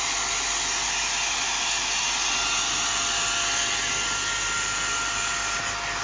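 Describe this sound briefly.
Hand-held hair dryer running steadily as it blows on a wet shih tzu's coat.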